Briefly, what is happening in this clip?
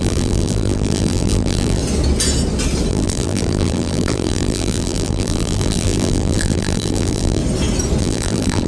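52-inch Hunter Westminster ceiling fan running: a steady rush of air over a low motor hum, with light glassy clinks now and then from its light fixture.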